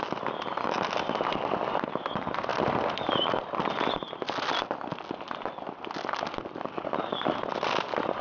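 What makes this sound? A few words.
fireworks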